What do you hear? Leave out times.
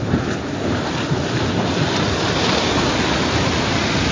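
Black Sea storm surf.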